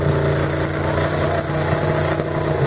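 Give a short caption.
Engine of a Chevrolet S-10 mud truck on paddle tires, held at high, steady revs under load as it churns through a mud pit. It grows gradually louder.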